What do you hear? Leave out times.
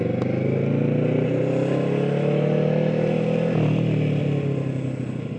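Motorcycle engine running on the move, heard from the rider's seat with wind noise.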